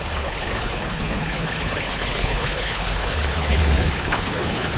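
Low, steady rumble of road traffic mixed with wind buffeting the microphone, swelling briefly about three and a half seconds in.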